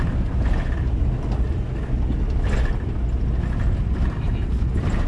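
Van driving along a dirt road, heard from inside the cabin: a steady low rumble of engine and tyres with light rattling from the body.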